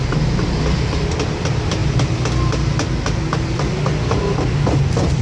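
Metal dough scraper chopping a rope of dough into small pieces on a floured tabletop: a quick, even run of sharp taps, about four a second.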